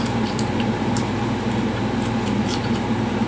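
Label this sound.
chewing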